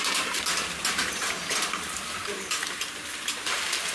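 Birds calling: irregular short, high chirps, with a faint low coo.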